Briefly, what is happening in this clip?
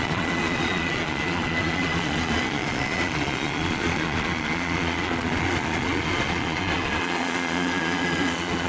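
Heavy machinery working: the diesel engines and hydraulics of Hitachi excavators digging and loading soil, with dump trucks idling, make a steady mechanical din with a few held whining tones.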